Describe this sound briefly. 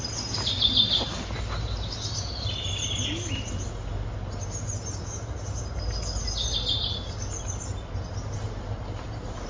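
Wild birds chirping and calling, with a few longer gliding phrases and bouts of rapid short chirps, over a steady low background rumble.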